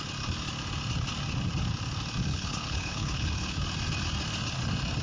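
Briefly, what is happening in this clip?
Gas Gas EC 250 two-stroke enduro motorcycle engine revving up and down under riding, heard up close from a camera on the bike.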